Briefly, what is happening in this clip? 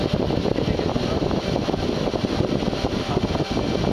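CNC router milling a copper-clad circuit board with a 0.38 mm three-flute tapered stub end mill. The spindle runs steadily and loudly as the cutter is fed along the traces at 46 inches per minute.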